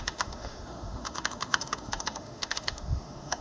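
Typing on a computer keyboard: several quick bursts of keystrokes with short pauses between them.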